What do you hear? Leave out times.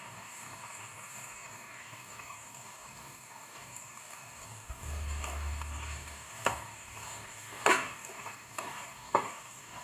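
Pasta being stirred with a spatula in a nonstick frying pan: a faint sizzle.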